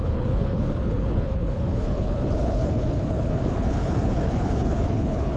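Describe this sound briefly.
Road and engine noise of a car being driven.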